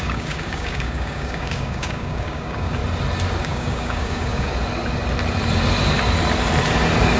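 Nissan car approaching along a wet road, its engine and tyre noise growing steadily louder as it comes up close to the microphone near the end.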